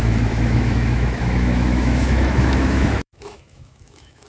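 An engine running steadily with a low hum. It cuts off suddenly about three seconds in, leaving only faint outdoor sound.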